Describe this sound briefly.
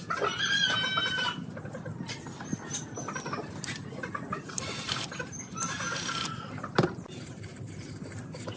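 Chickens in the background, clucking.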